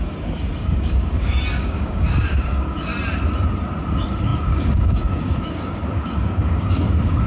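Birds calling, with harsh crow-like caws among them, over the low rumble of a Tait electric train drawing closer. A steady high whine sets in about one and a half seconds in and holds.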